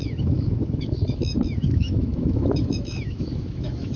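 Wind rumbling on the microphone, with a small bird's short, falling chirps repeating in little groups every second or two.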